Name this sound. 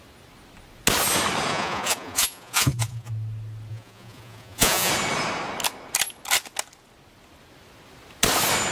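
rifle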